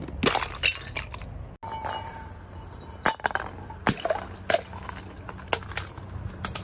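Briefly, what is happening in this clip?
Glass bottles knocking, clinking and cracking against concrete: a dense, irregular run of sharp hits.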